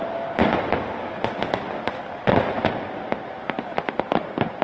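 Fireworks display: aerial shells bursting in a string of sharp bangs and pops at irregular intervals. The loudest reports come about half a second and two and a half seconds in, followed by a quicker run of smaller pops near the end.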